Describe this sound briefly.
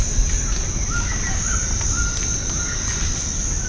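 Tropical forest ambience.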